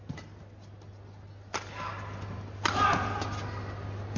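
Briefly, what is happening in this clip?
Racket strikes on a badminton shuttlecock during a rally.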